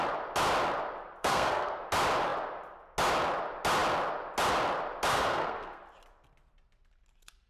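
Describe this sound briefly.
Hämmerli X-Esse IPSC .22 LR semi-automatic pistol fired in two quick strings of about ten shots each.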